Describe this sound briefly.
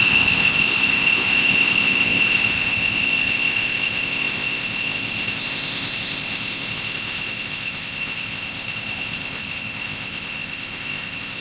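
Steady mechanical running noise with hiss and a constant high whine.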